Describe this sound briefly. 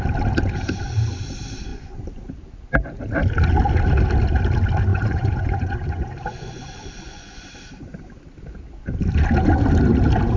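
A scuba diver's regulator breathing underwater.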